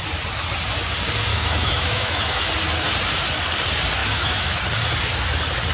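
HO scale Athearn EMD GP38-2 model locomotive running and pulling its freight cars along sectional plastic-roadbed track: a steady low electric hum with rolling-wheel noise, growing a little louder about a second in as the train passes close.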